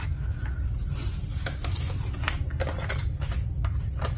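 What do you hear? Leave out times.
Glossy paper sticker sheets and planner pages rustling and crinkling as they are handled, a string of short crackles and taps over a low steady hum.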